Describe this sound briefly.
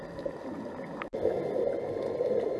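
Muffled underwater noise picked up through a camera's waterproof housing, a steady water rush with some bubbling.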